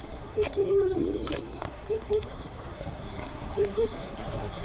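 Dusk insect chirping: a high chirp pulsing evenly about three times a second over a low steady tone that swells now and then, with a few sharp clicks in the first two seconds.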